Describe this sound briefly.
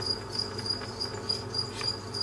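A chorus of crickets chirping in a steady high-pitched drone over a low steady hum.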